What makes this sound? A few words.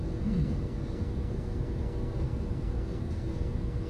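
underwater water noise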